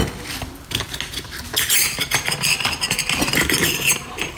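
Small metallic clicks and scrapes of a ceiling light fixture's metal globe nut being turned by hand on its threaded rod, with the glass globe shifting against it.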